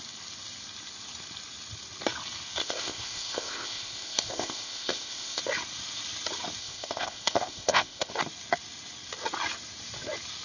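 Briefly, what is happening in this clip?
Meat frying in a metal pan over a wood fire: a steady sizzle with a metal spoon scraping and clinking against the pan.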